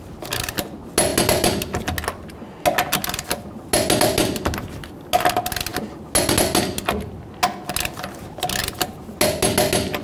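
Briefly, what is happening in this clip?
Repeated short bursts of ratcheting clicks from a long-handled torque wrench tightening the wheel's lug nuts down to torque, 122 foot-pounds.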